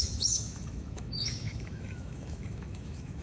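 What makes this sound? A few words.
bird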